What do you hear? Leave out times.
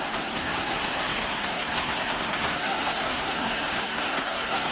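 Small waterfall rushing steadily.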